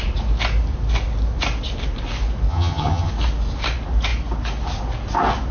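Gloved hands squeezing raw minced beef onto a metal skewer: irregular soft crinkles and squishes of disposable plastic gloves working the wet mince, one louder near the end, over a low steady hum.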